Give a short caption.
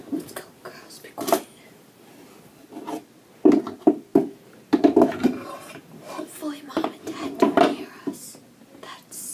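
Plastic model horses being handled and moved by hand, giving a scatter of light clicks, knocks and rubbing sounds, with soft whispering in places.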